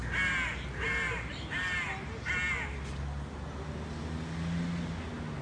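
A crow cawing four times in quick succession, over a low steady rumble.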